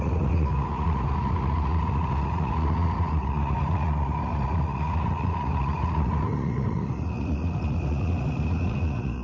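Kerosene-fired weed burner running with a loud, steady roar and a whistling tone. It is still warming up.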